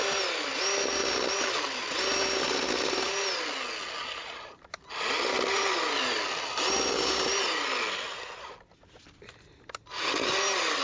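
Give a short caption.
Greenworks 40V battery-powered 12-inch chainsaw running in three trigger runs while cutting small limbs. The motor's pitch sags each time the chain bites into the wood and recovers as it frees.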